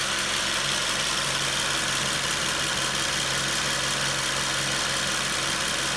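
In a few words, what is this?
car engine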